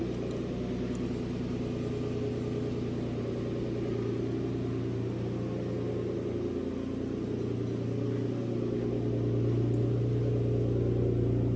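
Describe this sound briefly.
2017 Nissan Maxima's 3.5-litre V6 idling steadily through its exhausts after a cold start, having sat unstarted for three days.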